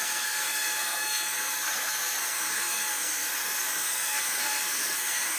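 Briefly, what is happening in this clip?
CNC wood router spindle running at high speed while its bit carves a relief pattern into a hardwood panel: a steady high-pitched whine over the hiss of the cut.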